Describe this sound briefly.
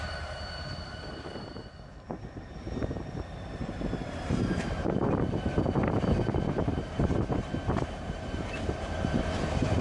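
EMD GP39V diesel locomotive in BN green running by.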